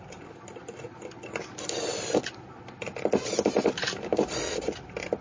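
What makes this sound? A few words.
screws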